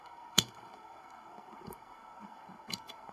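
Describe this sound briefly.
Small metal lock parts clicking and ticking as fingers work at the retaining clip on a lock cylinder, trying to pry it off. The clicks are scattered and irregular.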